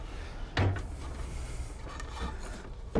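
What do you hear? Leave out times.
Aluminum ladder ramp decked with wooden boards being handled and lifted against a truck's tailgate: rubbing and scraping, with three sharp knocks.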